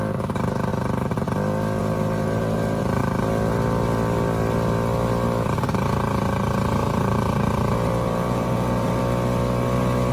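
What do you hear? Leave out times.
A 1967 Bolens Diablo Rouge's engine running under load as the machine is ridden.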